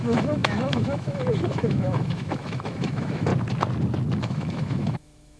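Quick footsteps of people hurrying with a stretcher, many short clicks, under indistinct voices and wind rumbling on the microphone; the sound cuts off abruptly about five seconds in.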